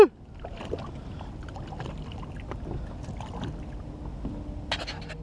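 A loud, steady, pitched tone cuts off about a quarter second in. After it comes low, even boat-and-water noise with scattered small clicks and one sharper click near the end, as a small barracuda is reeled in beside the boat.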